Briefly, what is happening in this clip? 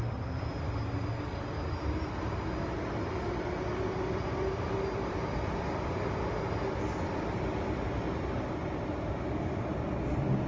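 MTR Island Line M-Train heard from inside the car as it pulls away from the platform and gathers speed into the tunnel.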